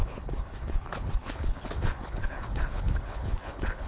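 Horse trotting on a wet sand arena, its hooves striking the soft footing in a steady rhythm of about two to three beats a second.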